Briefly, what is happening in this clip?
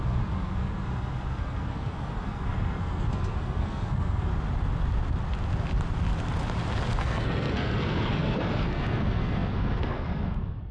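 A 2021 Lexus GX460's 4.6-litre V8 pulling the SUV down the road, mixed with tyre and wind noise, heard from inside the cabin.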